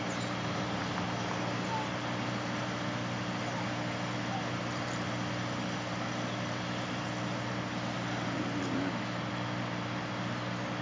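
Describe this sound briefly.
A steady low mechanical hum with a constant drone, over a wash of outdoor background noise.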